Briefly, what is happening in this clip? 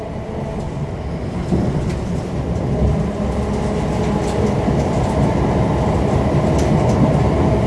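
Running noise heard from inside a Class 720 Aventra electric multiple unit in motion: a low rumble of wheels on track that grows steadily louder.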